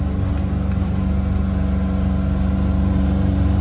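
Corvus DX4 Pro EPS utility vehicle's engine running at a steady speed while driving, heard from inside the cab.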